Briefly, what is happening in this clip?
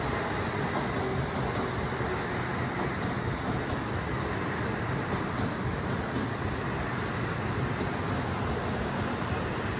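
Shinkansen trains at a station platform: a continuous rumble of a train rolling on the adjacent track.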